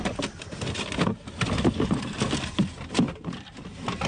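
Hard plastic toys and other items knocking and clattering against each other and the sides of a plastic storage tote as hands rummage through it: a string of irregular knocks and rattles.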